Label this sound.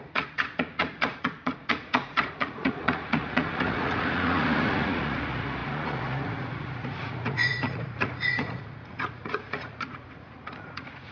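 hammer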